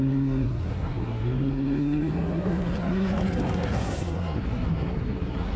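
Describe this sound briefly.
Mazda RX-8 with a turbocharged 2.3-litre Duratec four-cylinder, heard from inside the car during an autocross run. The engine note climbs and drops again and again as the car accelerates and slows between cones.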